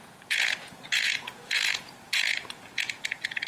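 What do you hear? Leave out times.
The volume-setting button of an ErgoOne micropipette being turned clockwise by hand.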